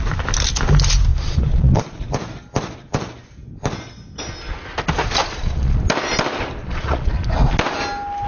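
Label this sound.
pistol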